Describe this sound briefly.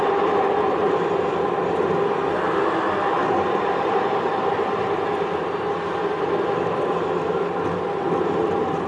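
Road and tyre noise from a car, heard from inside through a dashcam: it builds as the car pulls away, holds steady at speed.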